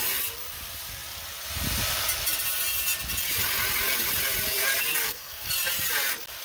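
Corded angle grinder with a cut-off wheel cutting through a steel mower-deck bracket: a steady, harsh grinding hiss that dips briefly a couple of times as the wheel eases off the metal. Near the end the grinder is switched off and its pitch starts falling as it spins down.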